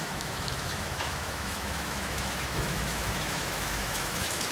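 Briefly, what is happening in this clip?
Heavy rain mixed with hail pelting down steadily in a thunderstorm, a dense hiss with a fine crackle of impacts.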